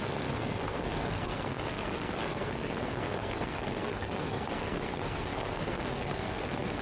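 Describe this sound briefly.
Steady heavy rain falling on wet pavement, an even, unbroken hiss with no thunder.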